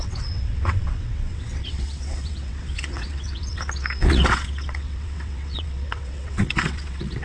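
Small birds chirping in the background over a low wind rumble on the microphone, with a brief louder rustle of hands working the plastic seed tray and compost about four seconds in.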